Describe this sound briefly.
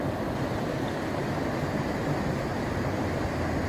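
A shallow, rocky stream rushing in small rapids over and between boulders: a steady, even sound of running water.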